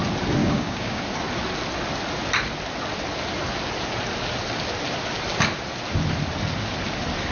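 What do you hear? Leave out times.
Heavy rain falling steadily.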